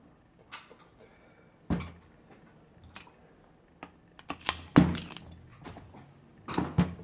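Metal parts of a dismantled demolition hammer knocking and clinking against each other and the workbench as they are handled: a string of sharp, irregular knocks, the loudest about four and a half and six and a half seconds in.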